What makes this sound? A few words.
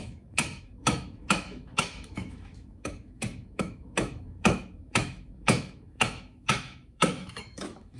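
axe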